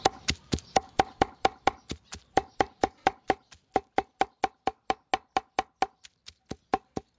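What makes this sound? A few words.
knife chopping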